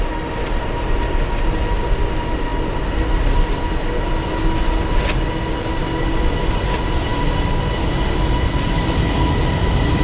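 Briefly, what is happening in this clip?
A British Airways Airbus A380's four Rolls-Royce Trent 900 jet engines at takeoff.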